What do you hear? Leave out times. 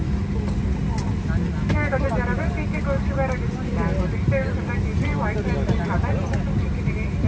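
Steady low drone inside a parked airliner's cabin, the air-conditioning and ventilation noise with a constant hum. A few sharp clicks sound.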